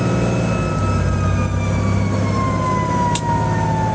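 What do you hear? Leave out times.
Fire engine siren on an emergency run, wailing up and down over the truck's engine.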